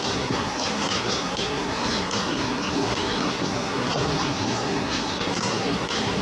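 Eating rice and fish curry by hand: irregular small, wet clicks from chewing and from fingers working the rice on the plate, over a steady low hiss.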